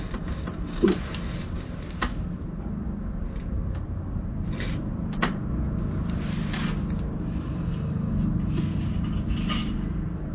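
Steady low background hum with scattered light clicks and a few short rustles, typical of hands handling and tearing jerky treats.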